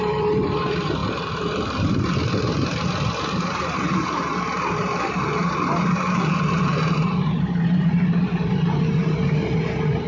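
SANY crawler excavator's diesel engine running steadily under load. A rushing hydraulic noise rides on top while the bucket digs into the dirt, and it eases about six and a half seconds in as the loaded bucket swings up toward the truck.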